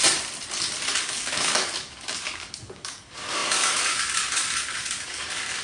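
Crinkling of a small plastic packet of popcorn kernels and the kernels rattling as they are poured into a small plastic measuring cup, in irregular bursts with a longer pour about halfway through.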